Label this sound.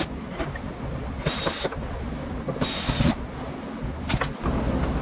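cordless drill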